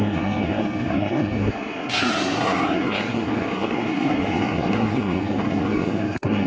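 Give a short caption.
Corvette C8.R race car's flat-plane-crank V8 running loudly in the pit lane, mixed with other race cars' engines.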